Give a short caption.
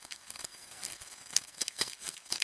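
Gloved hands packing and pressing a damp, gritty cement-and-perlite mix into a dome over a plastic-wrapped ball: irregular crunching and scraping with scattered clicks.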